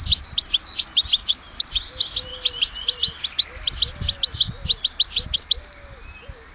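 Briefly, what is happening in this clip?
Nightingale singing.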